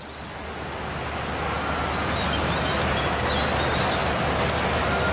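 City park ambience fading in: a steady hum of distant city traffic with a few short bird chirps.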